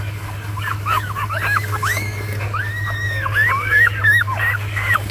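Young puppies whimpering: a quick run of short, high, squeaky whines, one after another, starting about a second in and stopping near the end. A steady low hum lies underneath.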